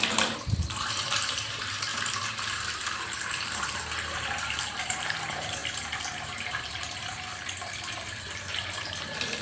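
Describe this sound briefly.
Water running steadily from a tap and splashing into a plastic container and basin below.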